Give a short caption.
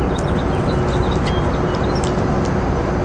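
Peregrine falcon calling at the nest.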